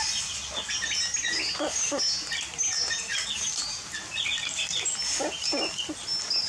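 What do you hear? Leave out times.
A litter of young puppies nursing from their mother.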